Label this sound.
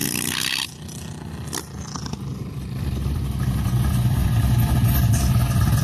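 car engine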